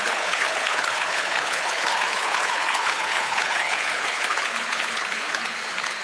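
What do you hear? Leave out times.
Crowd cheering and applauding loudly.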